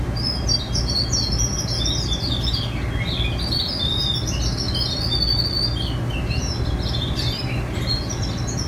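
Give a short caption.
Young male Russian canaries singing: a near-continuous run of high chirps, trills and warbling glides, over a steady low hum.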